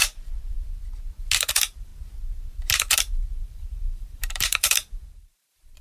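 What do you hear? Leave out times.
Firearm magazine being handled.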